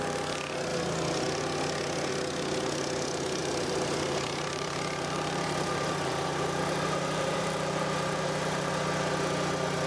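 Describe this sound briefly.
A 1997 Vermeer SC252 stump grinder's 20 HP Honda V-twin gas engine running steadily under load while its spinning Greenwheel cutter wheel grinds into a tree stump.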